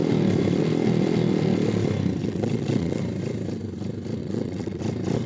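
Pitster Pro MXR 140 pit bike's single-cylinder engine running steadily on butane gas fed from a bottle instead of gasoline. It runs evenly, a little quieter around three and a half seconds in, then picks up again near the end.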